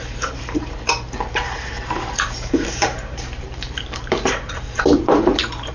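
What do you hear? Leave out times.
Eating sounds: wooden spoon and chopsticks clicking and scraping in paper cups of saucy rice cakes, with chewing. Scattered light clicks run throughout.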